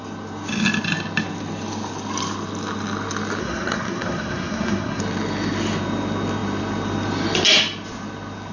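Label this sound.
pouring water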